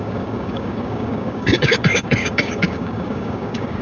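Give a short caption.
A woman coughs in a few short bursts.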